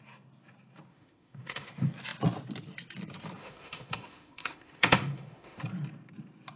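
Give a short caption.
Handheld stapler stapling folded paper: a few sharp clacks as the stapler is pressed shut.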